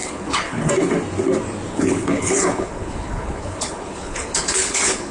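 Steel kitchen containers, lids and a spoon clinking and knocking together as spice containers are handled, a string of sharp clinks busiest in the first half and again near the end.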